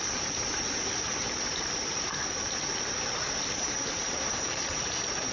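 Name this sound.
animal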